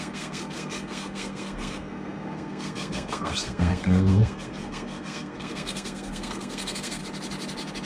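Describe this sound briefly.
Coarse sandpaper rubbed back and forth by hand over dried putty on the seams of a plastic model-kit hull. It is a steady scratchy rubbing that stops briefly a few times.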